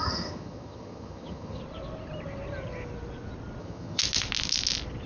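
A quick run of five or so light metallic clinks, lasting under a second, about three and a half seconds in, over a faint hush.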